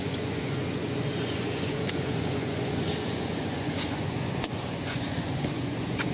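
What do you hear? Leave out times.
Mercedes-Benz W202 running while stationary: a steady mechanical hum.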